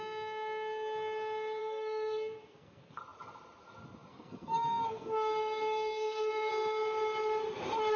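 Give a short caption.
Horn of a WAP7 electric locomotive sounding long, loud blasts as an express train runs through the station.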